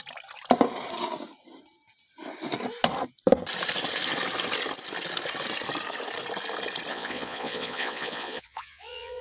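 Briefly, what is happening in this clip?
Water sloshing as soaked urad dal is rubbed and washed by hand in a metal basin.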